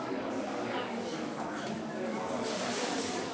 Köpenicker Allee, Berlin, Deutschland - Canteen Mensa KHSB
Lunchtime at University, Olympus LS 5